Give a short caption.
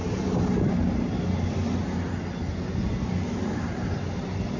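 Voyager diesel multiple unit drawing into the platform and standing with its underfloor diesel engines running, a steady low engine hum over the rumble of the train.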